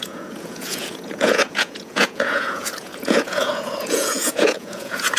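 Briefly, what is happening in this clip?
Chewing and biting into salmon, cucumber and avocado sushi roll pieces, with irregular crunches from the cucumber.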